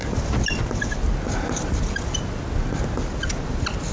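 Dry-erase marker writing on a whiteboard: faint, irregular squeaks and taps as the letters are drawn.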